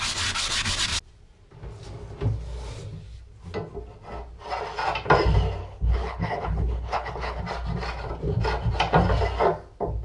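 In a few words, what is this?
hand plane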